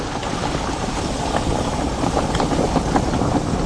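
Dog-pulled four-wheeled cart rolling fast over a dirt forest trail: a steady rumble of tyres on the ground with scattered small knocks and rattles from the frame.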